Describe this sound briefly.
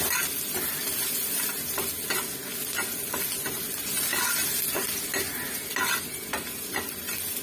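Finely chopped garlic, with cumin, bay leaf and dried red chilli, sizzling in a little mustard oil in a black pan while a steel ladle stirs it, scraping and tapping the pan at irregular moments.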